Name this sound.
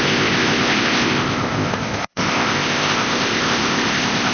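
model train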